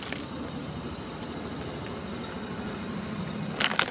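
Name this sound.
plastic crushing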